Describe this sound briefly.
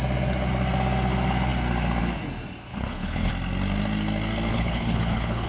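JCB 4CX backhoe loader's four-cylinder diesel engine working under load as the machine drives through mud and moves soil with its front bucket.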